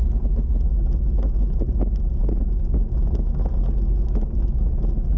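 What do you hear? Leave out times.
Wind buffeting the microphone of a camera on a moving bicycle: a loud, steady low rumble with a constant crackle over it.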